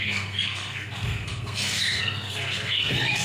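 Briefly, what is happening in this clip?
Several cockatiels calling: a busy run of short, high chirps and squawks, with a few longer, lower held notes.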